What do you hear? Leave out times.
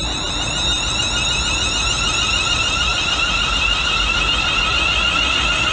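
Class 350 Desiro electric multiple unit passing at the platform, its traction equipment giving a steady high electric whine of several tones over a low rumble.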